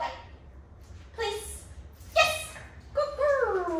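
Puppy giving three short yips about a second apart, then a long whine that slides down in pitch.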